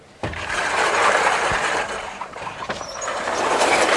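A sliding lecture-hall blackboard being pushed along its frame: a knock about half a second in, then a continuous scraping rumble for about three seconds.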